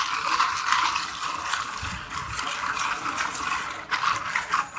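Ice cubes clinking and rattling against a paper cup as iced black coffee is stirred, a dense run of small clicks with the coffee swishing, pausing briefly about four seconds in.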